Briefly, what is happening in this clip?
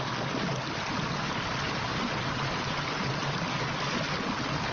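Mountain stream rushing.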